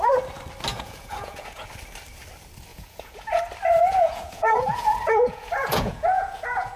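Hunting hounds whining and yelping in short, high, bending cries: two at the start, then a quieter gap, then a run of repeated yelps from about halfway on. A single sharp knock comes a little after halfway.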